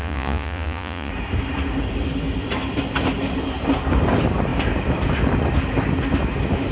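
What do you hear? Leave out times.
Local passenger train running along the track, heard from its open coach doorway: a loud, steady rumble with the wheels clicking over rail joints.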